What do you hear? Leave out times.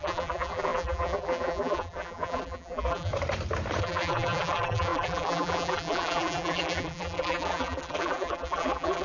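Plastic toy truck and trailer rolling over dry dirt, twigs and leaves.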